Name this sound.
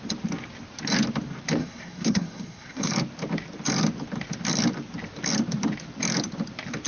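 ratchet wrench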